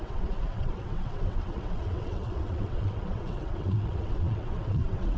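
Simulated MAN truck engine running steadily while under way, a deep low drone with an even hiss of road noise above it, as rendered by a truck-driving simulator game.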